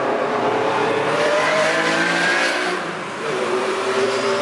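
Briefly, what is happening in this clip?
Several classic race cars' engines running hard around a circuit, several engine notes at once. Pitch climbs through the gears and drops on the downshifts as cars come past.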